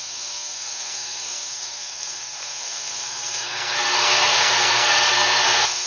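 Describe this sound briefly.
Work Sharp Ken Onion Edition powered belt sharpener running steadily with a motor hum.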